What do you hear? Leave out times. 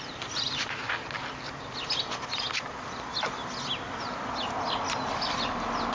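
Birds chirping outdoors, many short high chirps one after another.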